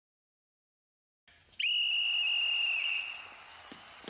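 Silence, then about two seconds in a single loud, steady, high-pitched whistle blast held about a second before fading away.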